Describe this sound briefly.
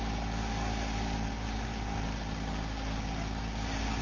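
Small ferry boat's engine running steadily under way, an even drone that holds at one pitch, with a steady hiss over it.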